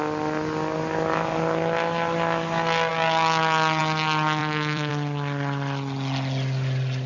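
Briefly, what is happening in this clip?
Single-engine propeller aerobatic plane's piston engine and propeller droning through climbs and dives.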